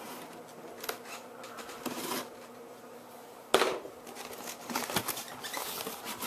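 Cardboard box being opened by hand: scraping and rustling of the flaps and packaging, with one sharp knock about halfway through, then denser crinkling of plastic wrapping near the end.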